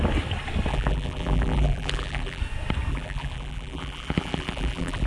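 Steady low rumble with scattered knocks and clicks from a small fishing boat while a rod and reel are worked to bring a fish up from straight below.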